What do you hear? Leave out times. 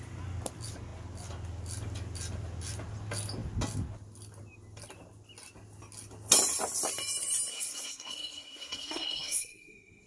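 Steel steering clutch pack of an Allis-Chalmers HD5G crawler being dismantled.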